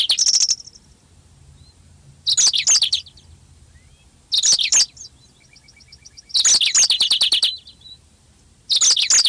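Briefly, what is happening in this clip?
Yellow-fronted canary (Mozambique canary) singing.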